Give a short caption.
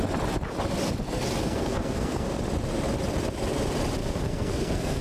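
Go-kart engine running under load as the kart is driven round the track, its pitch slowly rising and falling with speed. Heavy wind noise on the on-board microphone.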